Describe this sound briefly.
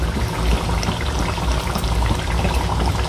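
Tomato-onion masala simmering and bubbling steadily in an aluminium pot over a low gas flame.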